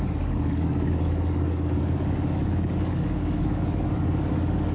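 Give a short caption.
Leopard 1A5 main battle tank under way, its 10-cylinder MTU multi-fuel diesel running steadily with a loud low drone.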